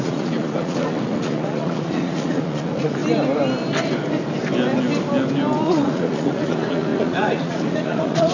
lyon - biennale d'art contemporain, stano filko preview
Lyon, France, 13 September